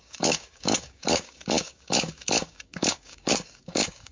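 Pull-start cord of a .28 nitro RC truck engine being yanked in quick short pulls, about eleven at a little over two a second, without the engine catching.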